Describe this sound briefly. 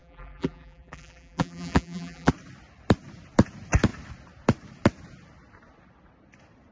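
Maxima Fireworks aerial shells bursting overhead.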